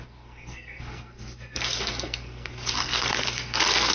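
Crinkly plastic packaging being handled and pulled out of a bag. It starts about halfway through and grows busier toward the end, over a low steady hum.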